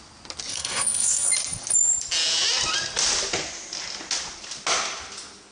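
A door being opened and let swing shut: a high squeak, a short rush of noise, then sharp clacks, about three and five seconds in, as it closes and latches, with footsteps and small knocks on a hardwood floor.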